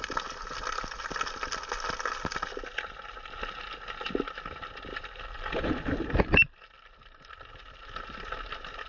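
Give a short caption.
Muffled water noise picked up by a camera in a waterproof housing while diving in the sea.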